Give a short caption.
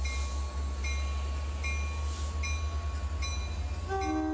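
Long Island Rail Road DE30AC diesel locomotive passing with its bilevel coaches.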